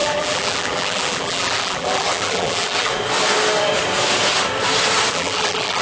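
Damp grout sponge scrubbing over porcelain wall tile in repeated circular strokes, a run of soft swishes a bit under two a second: the excess grout is being worked off the freshly grouted joints.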